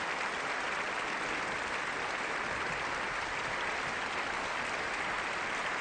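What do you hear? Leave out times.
Concert audience applauding steadily, an even, unbroken wash of clapping that neither builds nor fades.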